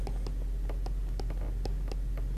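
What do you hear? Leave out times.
Stylus tip tapping and dragging on a tablet's glass screen while handwriting: a string of small, irregularly spaced clicks, about a dozen in all.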